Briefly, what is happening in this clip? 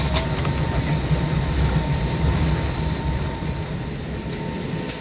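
Cabin noise of an Airbus A320 taxiing.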